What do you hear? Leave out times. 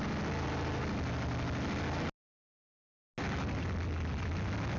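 A drag-racing car's engine running loud and rough.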